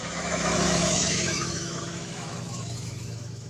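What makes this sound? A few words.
vehicle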